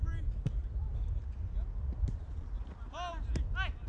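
Heavy wind rumble on the microphone, with a few sharp thuds of a football being kicked and players shouting across the pitch about three seconds in.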